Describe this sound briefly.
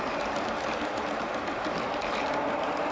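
G-scale model train running along garden track, heard from on top of one of its boxcars: a steady whirring hum from the locomotives' motors and the rolling wheels.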